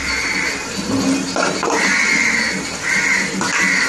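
A spoon clinking sharply a few times against the bowl and the steel kadai as spiced curd paste is scraped into hot oil, which sizzles.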